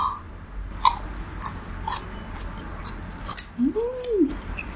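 Crunchy bites and chewing of kkanpung-sauced deep-fried pork, with a string of sharp crackles from the batter. A short rising-and-falling hum about three and a half seconds in.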